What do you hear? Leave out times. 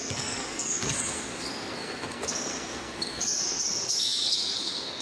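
Basketball being dribbled on a wooden indoor court, a string of irregular low thuds, mixed with short high squeaks of sneakers on the floor.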